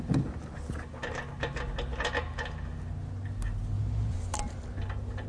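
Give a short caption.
Scattered metal clicks and knocks of a breaker bar, extension and seven-eighths socket working a rear oxygen sensor loose from the exhaust and lifting it out.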